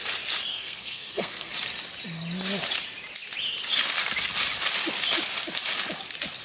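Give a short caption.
Forest ambience of many birds chirping.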